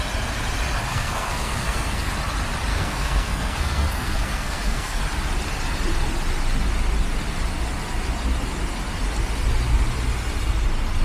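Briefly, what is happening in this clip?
Steady city street ambience, mostly road traffic running past, with a deep low rumble throughout.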